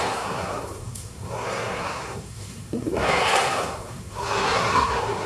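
A woman breathing deeply and audibly into the microphone as she rolls her torso in slow circles: four long breaths, each about a second, the first the loudest.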